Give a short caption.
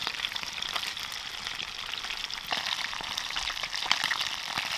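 Chunks of mackerel tuna sizzling and crackling in hot oil in a frying pan.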